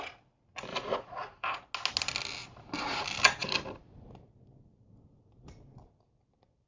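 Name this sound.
LEGO pieces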